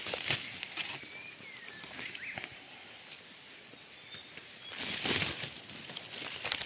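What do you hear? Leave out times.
Leaves and thin branches rustling and brushing as someone pushes through dense undergrowth, with scattered cracks and crunches from dry leaf litter underfoot.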